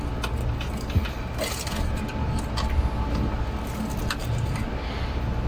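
Light clicks and small metallic rattles scattered over a steady low hum, as the wire-mesh aviary cage is handled.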